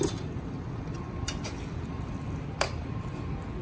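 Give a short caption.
Metal slotted spatula stirring vegetables through a thickening sauce in a wok.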